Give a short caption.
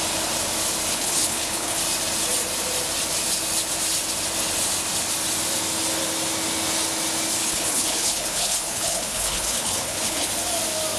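K class steam locomotive hissing steam as it moves through the station.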